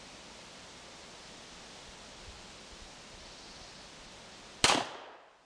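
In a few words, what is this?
revolver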